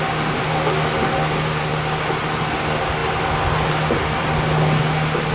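Steady low hum and hiss of workshop room noise, with a few faint clicks.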